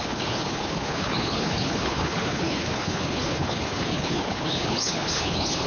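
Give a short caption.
Steady background noise with scattered short, high-pitched bird chirps coming in small groups, several times.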